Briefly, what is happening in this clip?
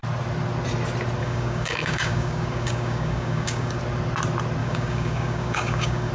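Kitchen handling sounds: a few short clicks and rustles as bread slices are set on a crinkly foil-lined tray and a knife scoops butter from a tub, over a steady low hum.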